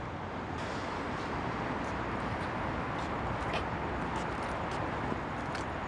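Steady rush of freeway traffic, an even wash of tyre and engine noise with no single vehicle standing out.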